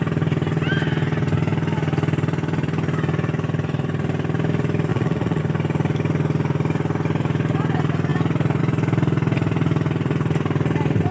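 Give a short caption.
An engine drones steadily throughout.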